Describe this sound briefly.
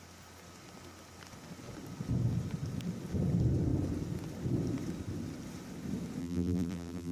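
Heavy rain falling steadily.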